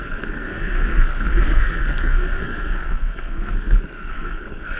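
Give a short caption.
Wind rushing over a mountain biker's camera microphone during a fast singletrack descent, a steady rumble with frequent short knocks and rattles from the bike going over bumps on the dirt trail.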